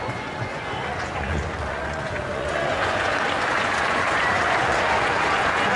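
Stadium crowd applauding, the noise building over the first couple of seconds and then holding, at the end of the first half after a penalty goal.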